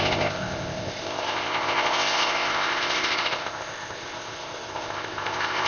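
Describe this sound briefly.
Scania Euro 5 V8 diesel truck engine running at a steady speed.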